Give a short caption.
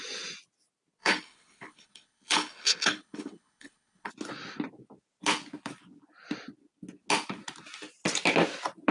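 Small screwdriver working the captive screws of a Framework laptop's aluminium bottom cover: about five sharp clicks spread out, with light scraping and handling noise between them.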